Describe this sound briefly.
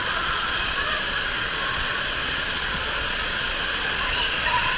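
Steady rush of moving pool water around a camera held at the water's surface in an indoor water park, with faint voices in the background.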